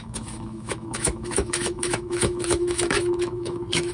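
A tarot deck being shuffled by hand: a quick, irregular run of card snaps and clicks. A louder slap near the end comes as a card flies out of the deck onto the table.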